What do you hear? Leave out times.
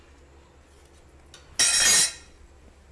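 Kitchen utensils and dishes clattering.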